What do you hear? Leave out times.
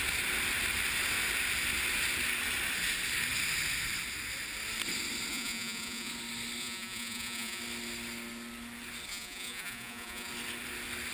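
Jet ski engine running at speed, with wind on the head-mounted microphone.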